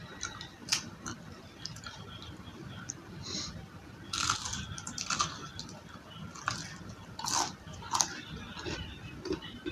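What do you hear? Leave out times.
Crisp battered fried food being bitten and chewed close to the microphone: irregular crunches and clicks.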